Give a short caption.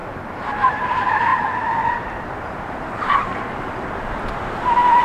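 Tires of a Ford F-150 Lightning electric pickup squealing on asphalt as it is driven hard.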